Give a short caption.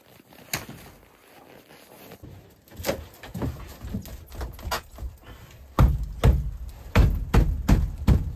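A run of heavy thuds: a few scattered knocks.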